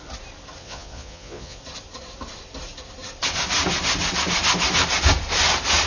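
A hand rubbing a pad back and forth over a plywood panel in quick, even strokes, starting about halfway in, after a few faint handling clicks.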